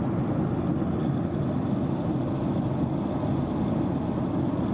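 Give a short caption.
Steady roar of a Boeing 737 airliner in flight, heard inside the passenger cabin: engine and airflow noise.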